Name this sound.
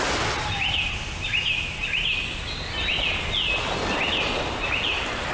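waves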